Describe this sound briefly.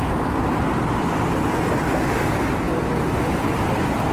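Steady road traffic on a multi-lane road: a continuous mix of car and bus engines and tyre noise, with no single vehicle standing out.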